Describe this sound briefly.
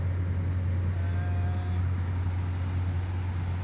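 Steady low drone of a drilling rig's heavy machinery running.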